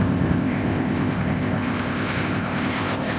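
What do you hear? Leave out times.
A pack of V8 dirt-track stock cars racing, their engines running loud and continuous, the pitch rising and falling as they throttle through the turns and past.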